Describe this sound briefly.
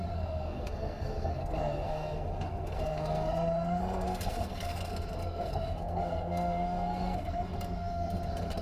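BMW 325 Group A rally car's straight-six engine heard from inside the cabin, driven hard along a stage: the engine note climbs and drops again and again as it revs through the gears and lifts for corners.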